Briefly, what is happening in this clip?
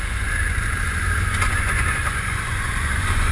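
Can-Am Outlander ATV engine running at low riding speed, with a steady low drone that rises and eases a few times with the throttle.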